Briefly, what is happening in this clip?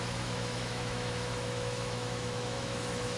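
Steady mechanical drone with several held hum tones over a rushing noise, as of engines or heavy machinery running.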